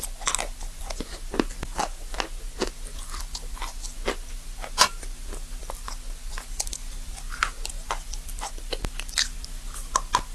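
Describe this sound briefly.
Close-miked biting and chewing of a chocolate-coated marshmallow dessert, the coating cracking in scattered crisp crunches.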